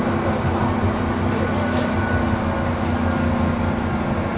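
Tram running along the track: a steady rumble of wheels on rails with an even hum from its motors.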